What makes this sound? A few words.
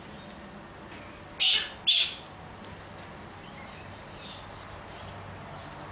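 galah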